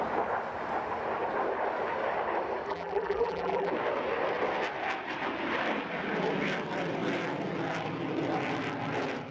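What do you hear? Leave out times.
F-16 fighter jet's single turbofan engine running loud and continuous as the jet flies its display.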